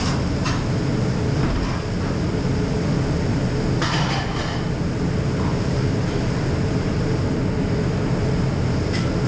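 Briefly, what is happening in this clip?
Grilling utensils knocking and scraping on a large round flat-top steel griddle in irregular clatters, over a steady loud low rumble of the kitchen exhaust hood.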